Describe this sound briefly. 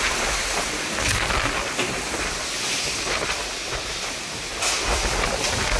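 Strong gusty wind blowing across the microphone and through trees, a rushing noise that swells and eases with the gusts.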